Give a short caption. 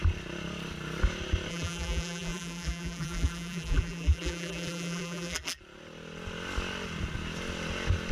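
Dirt bike engine heard up close from on board, revving up and down as it is ridden along a rough woods trail, with frequent knocks and clatter from the bumps.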